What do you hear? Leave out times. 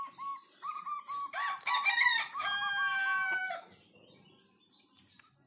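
Zebra dove (perkutut) cooing.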